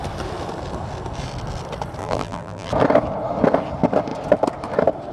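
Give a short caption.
Skateboard rolling on concrete.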